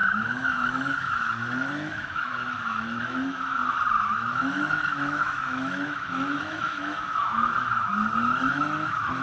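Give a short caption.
BMW 325 spinning donuts.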